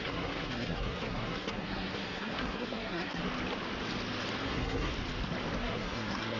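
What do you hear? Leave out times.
A sit-on-top fishing kayak being paddled through choppy shallow water: paddle blades splashing and water sloshing against the hull, with wind noise on the microphone.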